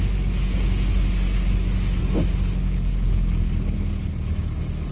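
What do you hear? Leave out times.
Car cabin noise while driving in heavy rain: a steady low rumble of engine and tyres on the wet road with the hiss of rain and spray.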